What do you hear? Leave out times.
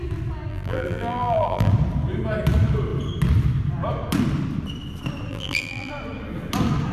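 Volleyballs being struck and bouncing on a hardwood gym floor during a team drill: repeated sharp thuds at irregular intervals, with girls' voices calling out between them.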